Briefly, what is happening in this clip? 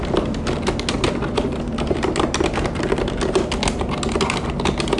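Tochef full-size mechanical keyboard with silent red (low-noise linear) switches, typed on softly and continuously: a steady, rapid stream of muted key clacks.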